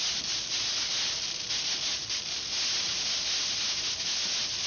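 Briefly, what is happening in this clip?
Torrential rain beating on a car's windscreen and roof, heard from inside the car: a loud, steady hiss.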